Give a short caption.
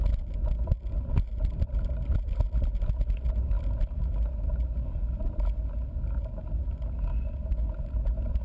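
Mountain bike rolling over a dirt trail, heard from a camera mounted on the bike: a steady low rumble of wind on the microphone and knobby tyre noise, with frequent small knocks and rattles from bumps.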